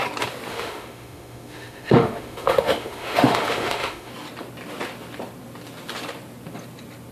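Handling of a small fanless mini PC and its cardboard box: packaging rustles, then a sharp knock about two seconds in and two lighter knocks as the finned metal case is set down on a wooden table.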